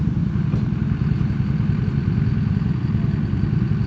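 Pickup truck engine running steadily: a low, even drone with no clear revving.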